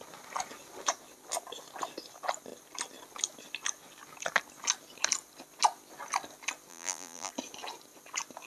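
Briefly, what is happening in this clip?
A person chewing and smacking their lips on a meal of chicken curry, puri and biryani eaten by hand.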